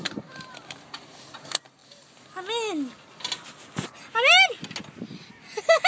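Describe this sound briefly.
A boy's short, high-pitched wordless vocal sounds.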